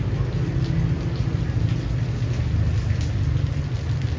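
Steady rain falling, with a constant low rumble underneath and scattered drop ticks.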